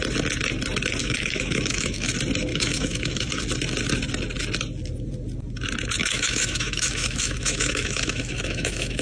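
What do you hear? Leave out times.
Lovebird tearing and nibbling at the paper edge of a drink-mix sachet: an uneven run of small crinkles, rips and beak clicks on the paper.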